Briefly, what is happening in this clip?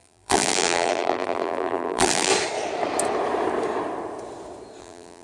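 Four gunshots in two pairs.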